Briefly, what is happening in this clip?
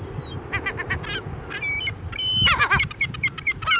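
Gulls calling overhead.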